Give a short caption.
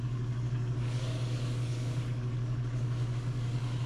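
A cobbler's finishing machine running steadily with a strong low hum while a boot's sole edges are buffed to a shine.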